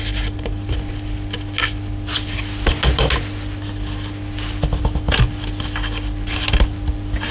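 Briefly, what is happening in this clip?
Metal baffles being taken out of a PCP air rifle's barrel shroud by hand: scattered small clicks and scrapes.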